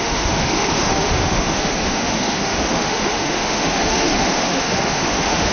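Small waves washing steadily onto a shore, with wind.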